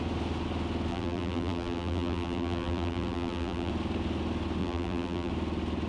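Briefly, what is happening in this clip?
Classic VW Beetle's air-cooled flat-four engine running steadily while driving, heard from inside the cabin.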